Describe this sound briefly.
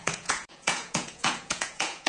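Thin samosa dough round slapped back and forth between the palms to stretch it by hand.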